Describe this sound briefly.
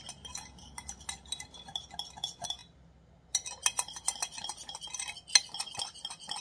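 Wire balloon whisk beating a thin sauce in a glass bowl: fast, continuous clinking and rattling of the wires against the glass.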